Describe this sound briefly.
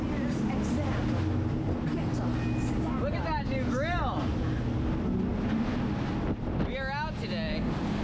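Three Yamaha 300 V6 four-stroke outboard motors running steadily at cruising speed, with wind buffeting the microphone.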